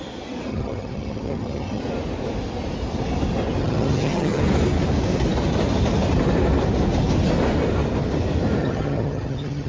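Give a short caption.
A train rolling past: a steady rumble of cars and wheels on the rails.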